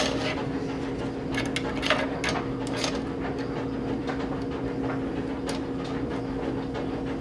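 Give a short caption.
Sharp metal knocks from a screwdriver used as a chisel, wedged between the cast-iron turbine housing and the center section of a Garrett turbocharger to break the stuck housing loose. A few scattered knocks come first.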